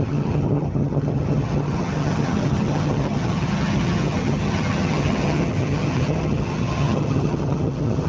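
Wind rushing over the microphone of a bus travelling at high speed, with the bus's low engine drone and road noise underneath, steady throughout.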